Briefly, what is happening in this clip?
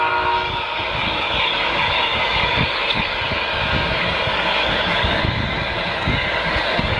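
HO scale model freight train rolling past.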